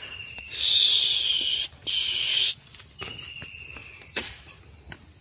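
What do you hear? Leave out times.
Steady high-pitched insect chorus of crickets and cicadas.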